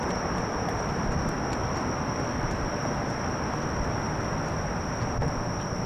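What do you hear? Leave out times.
Insects in the woods: a steady high-pitched drone held at one pitch, over a constant rustling hiss.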